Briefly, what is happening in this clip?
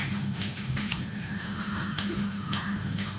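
Mustard seeds spluttering in hot oil in an iron kadai.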